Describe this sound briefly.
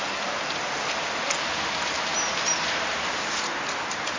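Steady rain falling.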